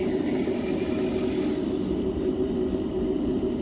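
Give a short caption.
Small electric motors and gearing of a radio-controlled construction model running, a steady whine with a rasping, scraping edge and some pitch changes as the motor speed varies.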